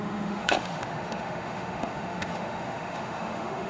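Two sharp smacks of a softball, about a second in and again near the end, with a few fainter ticks between, over a steady background hum.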